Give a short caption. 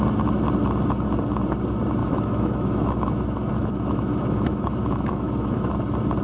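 Motorcycle engine running steadily at road speed, heard from a bike on the move with road noise underneath.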